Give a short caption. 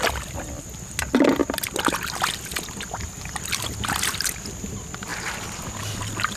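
Hands splashing and squelching in shallow muddy water, in a few separate short bursts.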